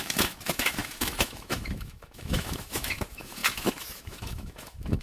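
Plastic-wrapped pillows and bedding packages being swept off store shelves: a quick, irregular run of rustling plastic and soft thumps as they fall and hit the floor.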